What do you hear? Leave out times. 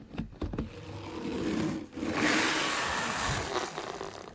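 Electric motor and track of a 1/8-scale radio-controlled snowmobile.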